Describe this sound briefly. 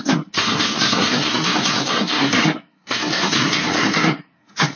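Fully restored 1913 Underwood Standard No. 5 manual typewriter being typed on: rapid runs of typebar strikes broken by short gaps.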